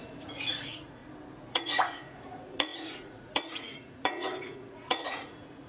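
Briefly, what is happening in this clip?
A metal spatula scraping and clinking against the inside of a metal wok, spreading a little oil around the pan.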